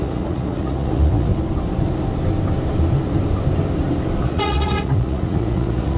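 Steady running noise inside a Hino AK 8 bus under way while overtaking another bus, with one short horn blast of about half a second near the end.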